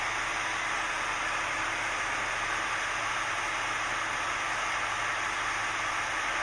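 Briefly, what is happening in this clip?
Light aircraft's engine and propeller droning steadily, heard from inside the cockpit, with an even rush of air and a constant low hum.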